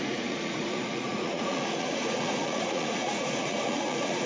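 Hot air rework station blowing: a faint, steady airy hiss that grows a little louder over the second half.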